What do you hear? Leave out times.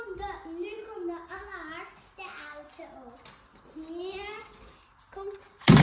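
A young child's voice babbling with no clear words.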